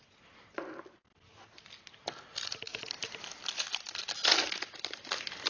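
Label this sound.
card pack wrapper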